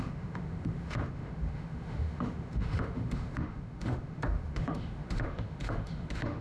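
Kitchen knife dicing kabocha squash on a cutting board: irregularly spaced knocks of the blade striking through the flesh onto the board, roughly one or two a second.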